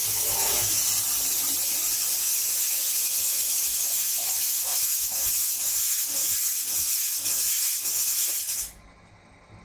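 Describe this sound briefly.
Sanitizing mist fogger spraying disinfectant mist with a loud steady hiss.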